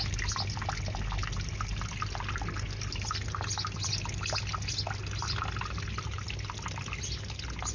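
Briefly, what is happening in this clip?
Water from a small submersible fountain pump spraying up and splashing back into a pond: a continuous patter of droplets over a low steady hum.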